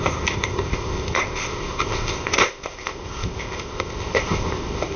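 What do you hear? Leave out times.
Handling noise from a small plastic Godox LED64 video light: irregular sharp clicks and knocks of hard plastic parts being fitted and moved, with a few louder snaps.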